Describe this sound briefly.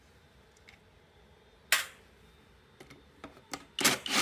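Cordless impact driver hammering on the screws of a pond aerator's plastic float housing, in about six short bursts of rapid impacts with pauses between them.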